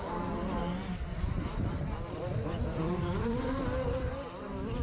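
Several radio-controlled short course trucks racing on the track, their motors whining and rising and falling in pitch as they accelerate and brake, overlapping one another.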